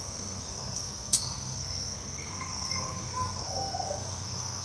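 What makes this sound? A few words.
insects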